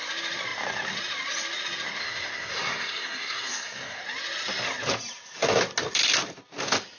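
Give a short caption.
RC crawler driving over wooden obstacles.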